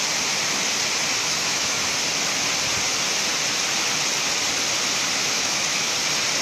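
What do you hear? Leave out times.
Torrential rain pouring down in a steady, dense hiss that does not let up.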